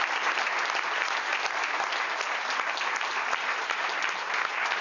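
Audience and panel applauding: many people clapping in a dense, steady round of applause.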